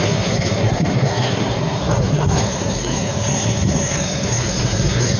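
Passenger train coaches rolling slowly over the station tracks: a low rumble with a thin, high wheel squeal that sets in about a second in and holds steady.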